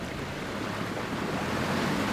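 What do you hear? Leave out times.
Off-road 4x4's engine running while it churns through a mud pool, with muddy water splashing and washing in swells.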